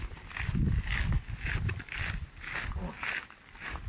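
Footsteps of people walking, about two steps a second, over low rumbling from a handheld microphone.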